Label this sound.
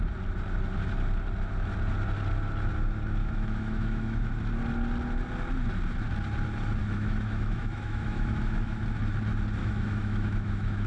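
motorcycle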